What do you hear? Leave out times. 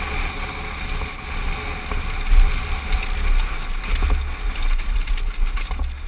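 Downhill mountain bike rattling over rocks and gravel at speed, heard through a helmet-mounted GoPro with heavy wind buffeting on the microphone.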